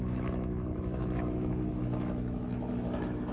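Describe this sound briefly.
A motor's steady, even drone, slowly growing louder.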